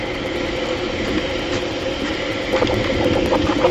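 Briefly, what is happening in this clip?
Bambu Lab A1 3D printer running a print, its stepper motors whining and fans whirring in a busy, fluttering chatter, sped up tenfold.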